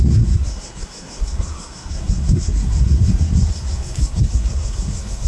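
Insects trilling in a fast, even pulse, under irregular low rumbling bursts that are loudest at the start, drop away for a moment about a second in, and come back.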